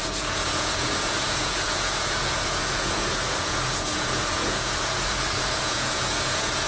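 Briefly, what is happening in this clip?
Compressed-air paint spray gun laying a coat of thinned primer: a steady hiss of atomising air.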